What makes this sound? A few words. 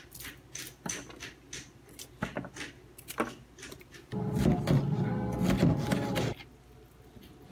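sizzle, knife chopping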